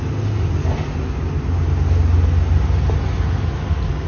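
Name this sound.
rumble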